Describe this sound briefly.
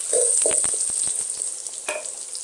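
Sliced onions sizzling steadily in hot oil in a pan. They are stirred in two bouts.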